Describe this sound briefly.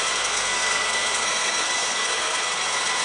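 DB Class 218 diesel-hydraulic locomotives idling at the head of a standing passenger train: a steady engine sound with a steady high-pitched whine over it.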